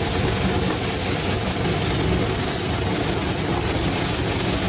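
Steady, unbroken running noise of the Ward Kimball, a narrow-gauge steam locomotive, heard from inside its cab as it travels.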